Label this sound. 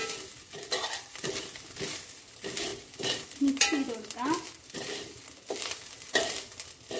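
spoon stirring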